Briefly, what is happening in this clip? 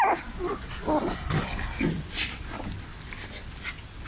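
English cocker spaniel puppies whimpering.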